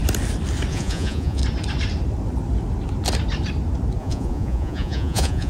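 Shutter of a Fujifilm X-T4 mirrorless camera clicking a few separate times, a couple of seconds apart, over a low steady rumble.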